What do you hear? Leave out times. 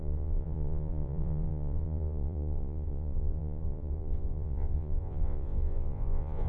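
Steady engine and road noise inside a moving car.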